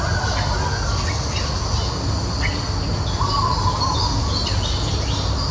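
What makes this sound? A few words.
bird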